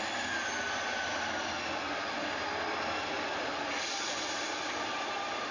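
Tatra 813 8x8 truck running under load, its engine and drivetrain giving a steady high whine that slowly falls in pitch. About three and a half seconds in, a sharp hiss lasts about a second.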